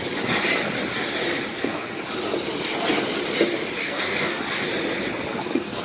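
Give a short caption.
Coal train hopper cars rolling past at close range: a steady rumble of steel wheels on rail, broken by a continual irregular clicking and knocking as the wheels pass over the rail joints.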